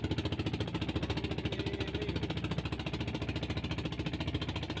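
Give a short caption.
Engine of a small wooden outrigger fishing boat running steadily under way, a rapid, even chugging.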